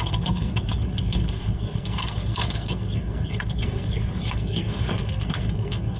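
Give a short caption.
Metal fiberglass bubble-buster roller being rolled back and forth over a resin-wetted fiberglass mat patch, giving irregular light clicks and rattles.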